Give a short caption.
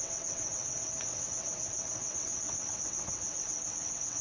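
Insect chirping, a high-pitched trill pulsing evenly and without a break.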